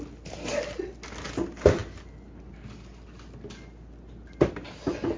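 Packaging being handled: bubble wrap and cardboard rustling and crinkling as a power supply and its cables are lifted out of the box. There is a sharp knock about two seconds in and another near five seconds, with a quieter pause between.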